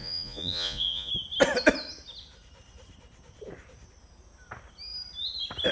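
A bird singing the same short phrase of high, stepping-down chirps twice, about five seconds apart. Sharp knocks about one and a half seconds in and again near the end are the loudest sounds.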